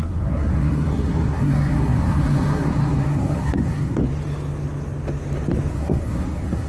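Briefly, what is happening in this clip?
2021 GMC Yukon XL idling after a remote start, a steady low hum.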